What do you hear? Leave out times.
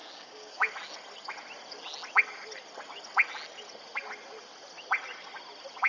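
Frogs calling from a marsh.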